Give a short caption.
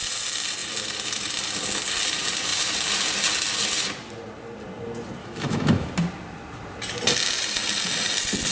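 Electric arc welding on a metal frame.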